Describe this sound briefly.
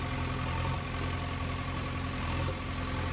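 Engine sound of a heavy vehicle idling steadily.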